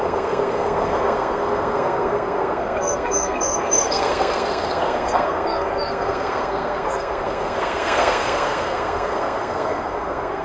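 Steady outdoor wash of wind and water with a low hum under it, and a small bird giving a string of short, high chirps, including one quick trill, from about two and a half to six and a half seconds in. A gust or wave swells briefly near the end.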